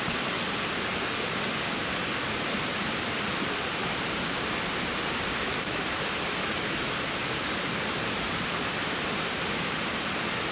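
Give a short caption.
A campfire being kindled with split birch wood and kindling.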